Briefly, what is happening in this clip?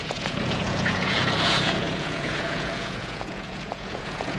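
A black Citroën DS saloon rolls up over cobblestones.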